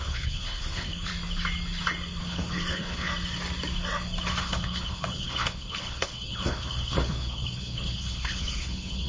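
Crickets chirping in a steady, fast pulsing chorus, with scattered clinks of a spoon against dishes and a metal rice pot, over a low steady hum.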